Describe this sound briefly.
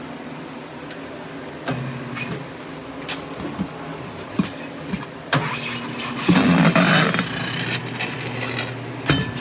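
A steel bar of a manual tire changer clanking against a steel trailer wheel while the tire bead is worked over the rim. A few sharp metal knocks.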